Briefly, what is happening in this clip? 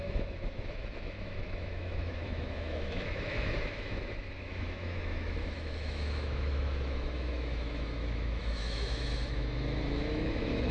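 Triumph Tiger 1200's three-cylinder engine pulling up through the gears, its pitch rising and dropping back at each shift, in three bursts of acceleration. Heavy wind rumble on the microphone from riding with the screen lowered runs under it throughout.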